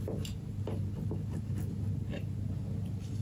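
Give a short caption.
Knife cutting through a tiramisu in a baking tray.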